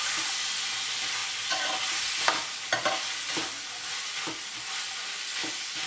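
Batter-fried prawns, onion and capsicum sizzling in a frying pan as a steel spatula stirs and tosses them to coat them in the soy-chilli sauce, with a scrape or knock of the spatula against the pan every second or so.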